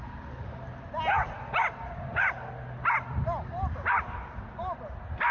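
Small dog barking sharply while running an agility course, six loud barks at uneven intervals from about half a second in, with fainter short calls between them.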